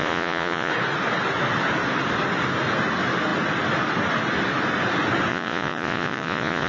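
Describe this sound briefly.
Heavy hailstorm: hail and rain pelting down in a steady, unbroken rushing noise.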